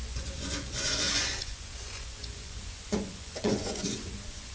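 Metal fuel sending unit being worked up out of a VW Bus fuel tank by hand, rubbing and scraping against the tank opening, with a few sharp knocks in the last two seconds as the float arm comes through.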